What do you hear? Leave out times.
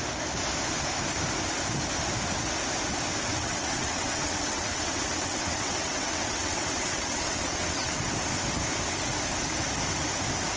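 River water rushing steadily over rapids, an even hiss.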